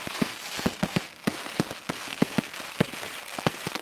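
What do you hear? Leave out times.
Dominator Pro Line 'Crackle Explosion' 120-shot compound fireworks cake firing: a rapid, unbroken string of launch thumps and bursts, over dense crackling from its crackle stars.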